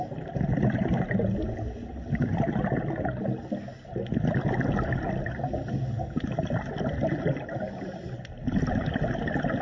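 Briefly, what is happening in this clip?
A scuba diver's breathing heard underwater through the camera.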